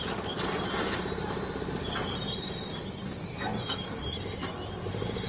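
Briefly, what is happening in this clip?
Fiat-Hitachi FD30C crawler dozer's diesel engine running hard under load as it pushes, with its steel tracks giving a high metallic squeal that comes and goes.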